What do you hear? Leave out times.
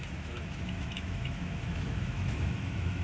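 Road and engine noise inside a vehicle's cabin on a rough, bumpy road: a steady low rumble with scattered knocks and rattles.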